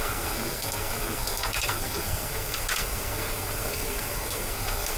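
Typing on a computer keyboard: scattered keystrokes, singly and in short clusters, over a low steady hum.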